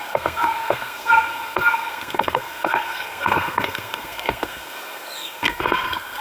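Busy dog-show hall: scattered sharp knocks and clicks, a few close together around two and a half to four seconds in, over a steady background murmur, with one brief falling high squeak about five and a half seconds in.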